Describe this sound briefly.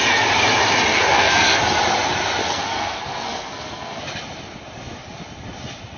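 Express passenger train's coaches passing close at speed, a steady loud rush of wheels on rails.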